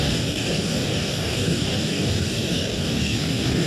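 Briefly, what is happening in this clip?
Steady rushing of water: the continuous roar of a nearby waterfall mixed with falling rain.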